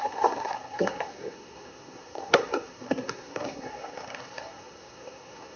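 Ice clinking in a YETI stainless steel mug and its straw lid being pressed on: a handful of sharp clicks and knocks, the loudest about two and a half seconds in.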